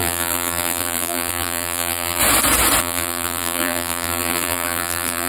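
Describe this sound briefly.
Chicken breasts frying in a skillet with sliced peppers and onions, a steady sizzle.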